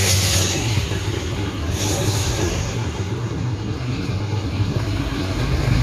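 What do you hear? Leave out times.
Town street traffic: motor vehicles passing, the noise swelling and fading several times over a steady low rumble.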